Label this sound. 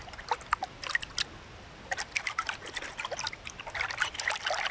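water splashing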